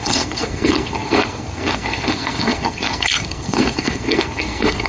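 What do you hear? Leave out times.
A person chewing and crunching a boiled bamboo shoot close to the microphone, ASMR-style: irregular crunches and mouth clicks.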